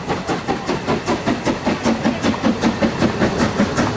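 Narrow-gauge steam locomotive 99 715 pulling away with its train, its exhaust chuffing in an even rhythm of about four beats a second over a hiss of steam.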